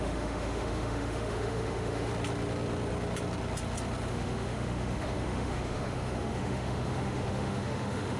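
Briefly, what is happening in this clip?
Semi-truck diesel engine heard from inside the cab as the truck slows and is downshifted, the engine note stepping in pitch between gears.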